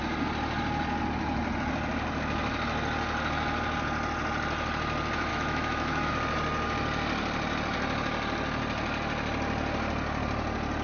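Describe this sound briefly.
Massey Ferguson 241 DI tractor's three-cylinder diesel engine running steadily under load, driving an 8-foot, 60-blade rotavator through the soil. It pulls the wide rotavator without strain.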